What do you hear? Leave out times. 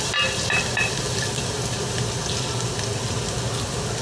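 Chopped garlic sizzling in a hot nonstick wok.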